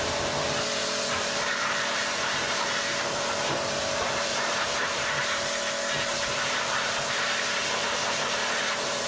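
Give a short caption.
Pressure washer (jet wash) running steadily, its motor and pump humming under the hiss of the water jet blasting grime off a stainless steel shower box.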